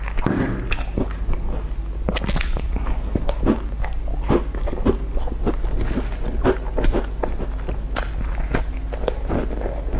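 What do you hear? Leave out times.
Biting and chewing a sesame-seed-crusted bun with a soft creamy filling. The crust gives crisp crunches and crackles, heard as many small, irregular clicks and mouth sounds.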